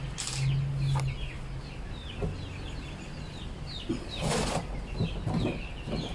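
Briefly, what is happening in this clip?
Chickens chirping and clucking steadily in the background, with a few sharp knocks and clacks from the hinged door cut into a plastic feed-mixer drum being handled.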